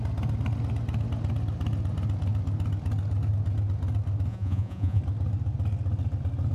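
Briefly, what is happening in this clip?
2005 Harley-Davidson Dyna Wide Glide's Twin Cam 88 V-twin idling steadily through Screamin' Eagle II exhaust pipes.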